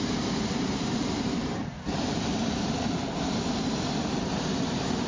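Hot-air balloon propane burner firing: a loud, steady roar with a brief break about two seconds in. It is heating the envelope during hot inflation.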